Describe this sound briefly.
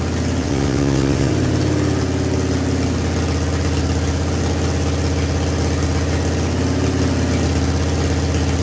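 Carbureted Harley-Davidson Evolution V-twin of a 1994 Heritage Softail Nostalgia running at a steady idle through Samson exhaust pipes, its pitch shifting slightly now and then.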